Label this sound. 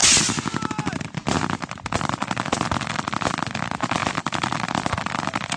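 gunfire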